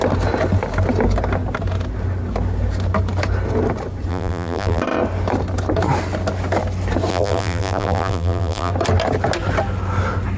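Plastic clicks, knocks and scrapes of the Mercedes W206's factory footwell subwoofer being worked loose and pulled out of its three-point mount by hand, over a low steady hum.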